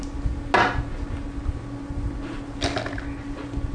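Handling noise from a paper tube with a small metal binder clip: one sharp knock a little under a second in, then a softer knock with a brief rattle near three seconds, over a steady low hum.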